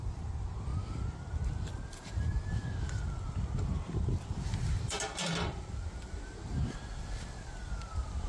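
A distant emergency-vehicle siren on a slow wail, its pitch rising and falling twice, over a steady low rumble. A brief sharp clatter sounds a little past halfway.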